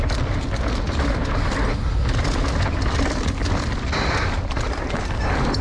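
Mountain bike descending a dirt singletrack at speed: heavy wind buffeting on the camera microphone over the rumble of the tyres on dirt. Frequent clicks and knocks come from the bike rattling over the rough trail.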